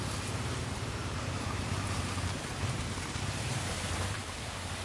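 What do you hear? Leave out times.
Steady rush of a shallow stream running over rocks.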